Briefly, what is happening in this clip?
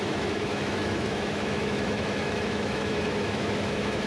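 Fendt Ideal 9T combine harvesting soybeans, its engine and threshing machinery running steadily under load with a constant hum and whine.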